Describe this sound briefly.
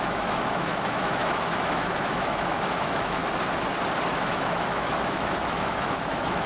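Steady rain falling on a car's windshield and roof, heard from inside the cabin as an even hiss.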